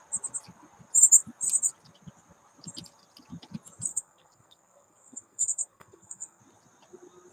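Birds at a backyard feeder: short, very high-pitched chirps in quick clusters, the loudest a little over half a second in, over a faint steady high whine, with soft taps and scratches from birds moving on the feeder.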